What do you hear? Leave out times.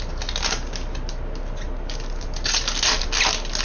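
Foil trading-card pack wrappers crinkling and being torn open by hand, in short rustling bursts that come and go many times.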